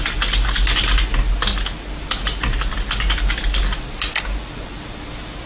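Computer keyboard typing: a quick, uneven run of keystrokes lasting about five seconds, ending with a louder pair of strokes near the end.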